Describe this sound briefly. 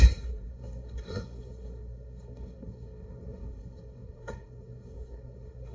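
Cardboard reel packaging being handled and opened.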